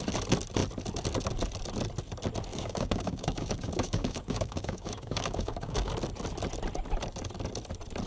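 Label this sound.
pigeon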